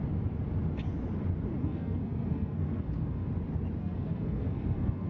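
Steady, even roar of an airliner cabin in flight.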